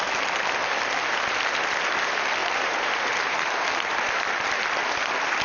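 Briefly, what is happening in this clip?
Large audience applauding, steady dense clapping through a standing ovation.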